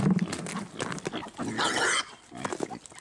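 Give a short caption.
Kunekune pigs grunting as they crowd in to be fed.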